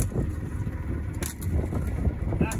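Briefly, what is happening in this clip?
Low, steady hum of an idling boat engine, with scattered knocks and clatter as live scallops are handled in rope-netted holding cages.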